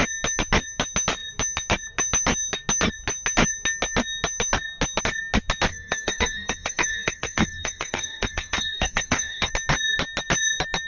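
A pair of brass mandira (juri) hand cymbals struck together in a fast, steady rhythm, several clear ringing strikes a second: the 'double', quicker playing of kaharba taal, with strokes held and damped and others released to ring.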